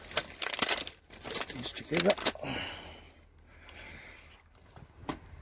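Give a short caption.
Plastic trash bags rustling and crackling as they are poked and shifted with a stick inside a steel dumpster, with handling noise on the microphone.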